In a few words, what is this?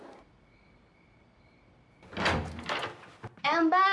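door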